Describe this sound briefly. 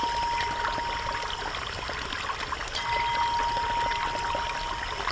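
Water pouring steadily from a bamboo spout and splashing onto wet rocks, a continuous trickling splash.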